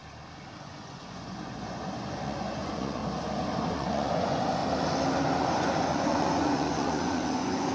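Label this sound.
pickup engine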